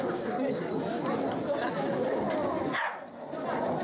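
Hall full of people chatting, with a bull terrier barking among the crowd.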